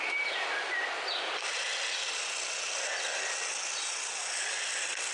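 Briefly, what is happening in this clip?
Outdoor countryside background: a steady hiss with a few faint, scattered bird chirps.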